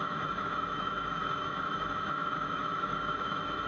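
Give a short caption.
L-29 Delfin's turbojet engine running steadily, heard from the cockpit, with a strong steady whine.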